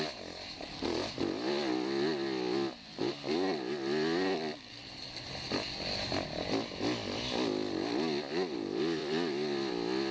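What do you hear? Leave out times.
Motocross bike's engine revving hard as it is ridden around a dirt track. The pitch climbs and falls over and over with throttle and gear changes, and it drops briefly a few times where the throttle is shut off, heard close up from the rider's goggle camera.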